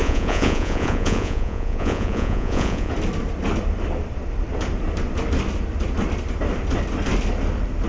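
Ex-Tokyu 7000-series electric train car DeHa 7155 running along the line, heard from inside the car: a steady low rumble of wheels on rail with frequent clicks and rattles.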